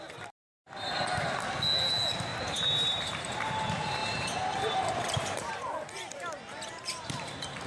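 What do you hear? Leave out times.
Indoor volleyball rally in a large hall: the ball being struck and shoes squeaking on the court over spectator chatter.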